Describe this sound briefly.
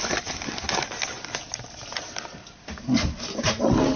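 Scattered clicks and knocks of a tin of paint being picked up and handled.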